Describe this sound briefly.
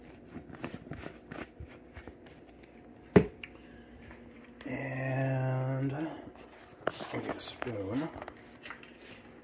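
Plastic containers, lids and a scoop being handled on a kitchen counter: scattered small clicks and knocks.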